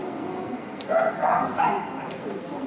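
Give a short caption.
A dog yipping.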